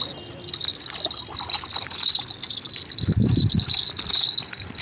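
A small fish, just reeled in and landed, flopping and thudding on dry ground about three seconds in, with scattered clicks around it. A steady high-pitched insect drone runs underneath.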